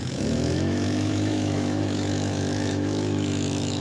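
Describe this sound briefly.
Polaris Magnum ATV engine running under throttle while riding.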